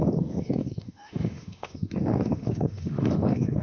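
Voices of a group of people talking and calling out, over a heavy low rumble in repeated irregular surges.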